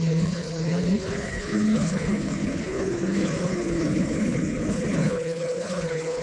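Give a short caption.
Motors and propellers of an iFlight Nazgul Evoque F5 five-inch FPV quadcopter, heard from its onboard camera, running at a steady drone.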